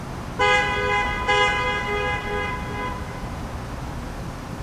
Sound effects > Vehicles
Faint city ambience Car honk
street, traffic, city, street-noise, urban